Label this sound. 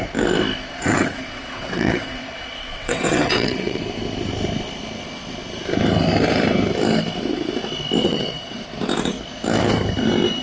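hand mixer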